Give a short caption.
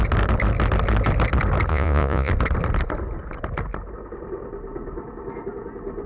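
Go-kart engine running with a loud, dense rattle from the camera mount as the kart drives over grass.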